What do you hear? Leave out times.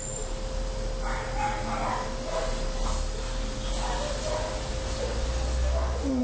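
A dog barking off and on, with voices in the background and a steady hum underneath.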